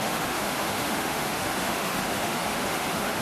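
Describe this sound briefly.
Rushing water of wide, shallow river rapids breaking over rocks: a steady, dense roar.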